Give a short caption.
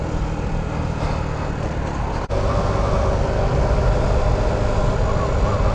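Honda Ruckus scooter being ridden along a city street: its engine runs steadily under heavy wind and road rumble on the camera's microphone.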